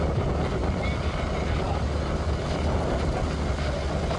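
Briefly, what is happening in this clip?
Fishing boat's engine running steadily, a constant low drone under a rushing noise.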